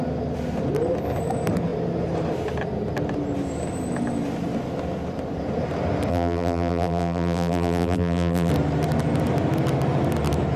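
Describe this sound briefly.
Scania L94UB single-deck bus heard from inside while under way: its diesel engine and ZF automatic gearbox running.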